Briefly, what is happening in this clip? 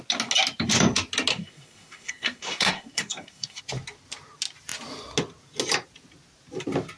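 Grandfather clock with cable-hung weights being handled and wound. A few scattered knocks come first.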